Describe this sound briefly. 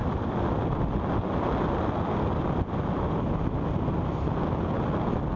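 A car driving steadily along a road: a continuous rush of wind on the microphone mixed with tyre and road noise.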